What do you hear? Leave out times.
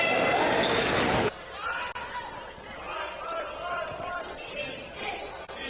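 Basketball game in a gym: a ball bouncing on a hardwood court.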